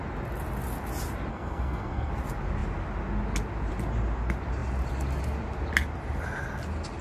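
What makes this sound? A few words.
plastic wrapper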